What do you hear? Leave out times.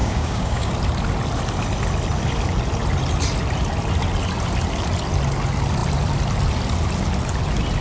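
Steady running water, pouring and trickling into a pond pool, with a continuous low rumble under it.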